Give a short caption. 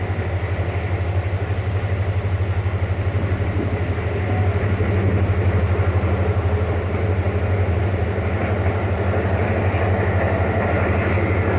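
CFR Class 65 "GM" diesel-electric locomotive 65-1357-0, with its EMD engine, running steadily as it hauls a passenger train.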